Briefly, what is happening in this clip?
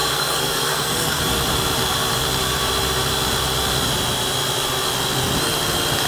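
Syma X8C quadcopter's motors and propellers running steadily in a hover, heard from a camera mounted on the drone itself: a steady whine with several held tones over a noisy rush.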